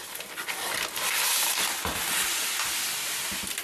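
Crumpled newspaper packing rustling as hands dig through a cardboard shipping box, with scattered clicks and a louder patch of rustling about one and a half seconds in.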